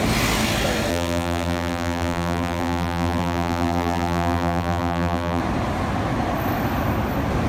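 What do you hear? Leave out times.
City street traffic noise: cars passing on a busy road.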